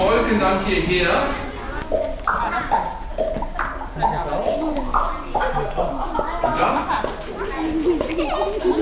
Düsseldorf, Tonhalle, sound performance for kids
Recording of a performance for kids at the entrance hall of the concert venue Tonhalle - you are listening to a demonstration of the travel of water in cutted excerpts
soundmap d - social ambiences and topographic field recordings